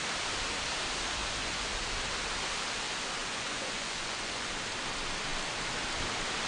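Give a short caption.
Steady rushing hiss of falling or running water, growing slightly louder.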